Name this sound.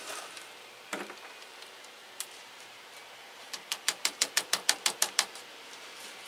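plant pot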